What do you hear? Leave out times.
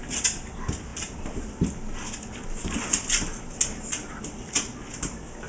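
A miniature pinscher–Jack Russell cross puppy and a young cat play-fighting on a tile floor: irregular scuffling, with quick clicks of claws and paws on the tiles.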